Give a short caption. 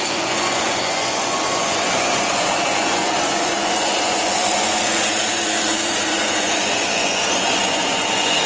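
A large pack of vintage two-stroke mopeds riding past, many small engines buzzing at once in a steady, dense mix of overlapping engine notes.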